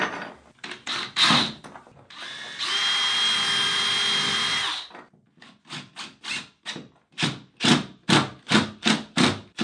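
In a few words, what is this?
drill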